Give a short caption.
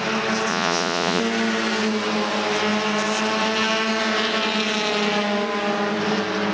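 Several front-wheel-drive four-cylinder race cars running hard on track together, their engines at high revs. The engine pitch rises and falls as the cars lap past.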